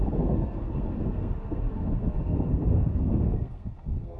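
A loud, uneven low rumble, then near the end an approaching GE locomotive's air horn starts to sound: a chord of several steady notes held for the crossing.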